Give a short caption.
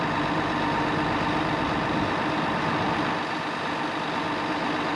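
Heavy diesel truck engines running steadily with a low, even hum.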